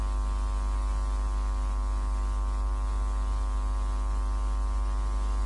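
Steady electrical hum: a strong low drone with a buzzy stack of many even overtones, unchanging throughout.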